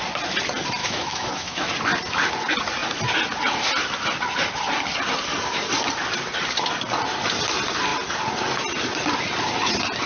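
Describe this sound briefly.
A pack of African wild dogs feeding on a fresh impala kill: irregular tearing, chewing and crunching noises over a steady hiss.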